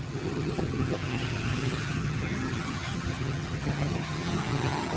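A vehicle engine idling steadily, with wind noise on the microphone.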